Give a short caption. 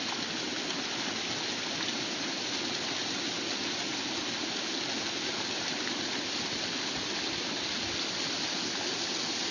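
Waterfall cascading down a rock face and splashing onto the stones below, a steady rushing hiss with no let-up. The flow is up after morning rain.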